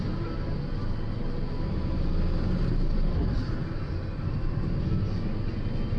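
Steady low rumble of a vehicle's engine and tyres on the road, heard from inside the cab, with one sharp knock about three seconds in.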